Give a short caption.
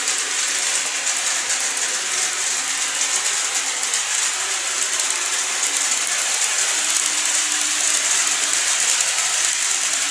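Model train of a 115 series 1000 EMU running along sectional track: a steady mechanical rattle of wheels on rails with a faint motor whine that rises a little in pitch at times.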